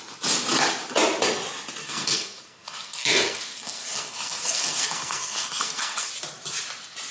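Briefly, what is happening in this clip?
A small cardboard parts box being opened by hand.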